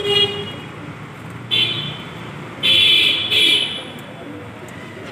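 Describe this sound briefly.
Caged budgerigars calling.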